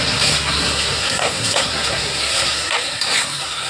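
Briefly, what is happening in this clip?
Food being stirred and handled by hand in a small metal pot over a wood fire, with many sharp clicks and clacks.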